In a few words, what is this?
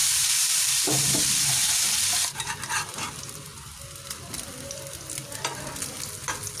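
frying pan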